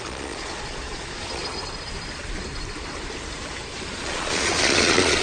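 Small waves lapping and washing against a rocky lakeshore, with some wind; the wash grows louder near the end.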